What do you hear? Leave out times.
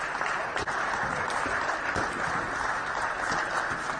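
Spectators in a sports hall applauding steadily after a table tennis point, with a few faint ball bounces.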